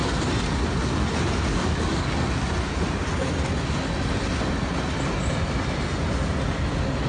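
Freight train's tank cars and coil-steel cars rolling past close by: the steady rumble and clatter of steel wheels on the rails.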